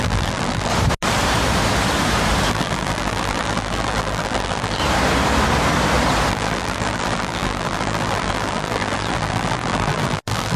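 Steady outdoor background noise, an even rush with no single clear source, broken by two very short dropouts about a second in and near the end. A few low thumps sit around the dropouts.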